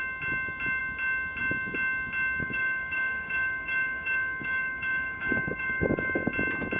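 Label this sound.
train bell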